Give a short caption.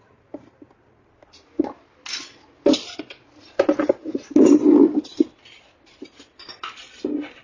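Plastic air filter box from a 2014 Mira being handled and moved about on a concrete floor.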